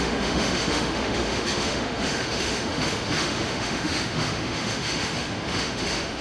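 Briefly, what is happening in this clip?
Freight train wagons, container flatcars and open-top gondola cars, rolling past at speed, their wheels clattering steadily over the rail joints.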